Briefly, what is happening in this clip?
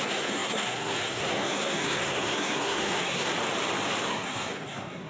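Water rushing and splashing along the bow of a moving boat, with wind buffeting the microphone.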